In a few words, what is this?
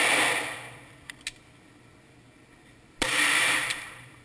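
handgun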